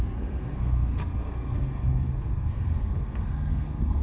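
Steady low rumble of a car heard from inside the cabin as it moves slowly, with a faint click about a second in.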